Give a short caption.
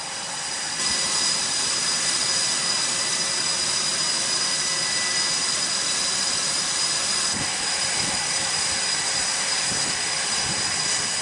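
F/A-18F Super Hornet's twin General Electric F414 turbofan jet engines running steadily with a high whine.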